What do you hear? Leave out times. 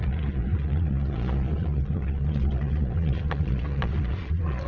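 A car driving, heard from inside the cabin as a steady low rumble of engine and road noise.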